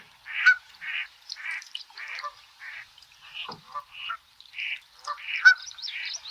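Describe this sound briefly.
Birds calling across open water.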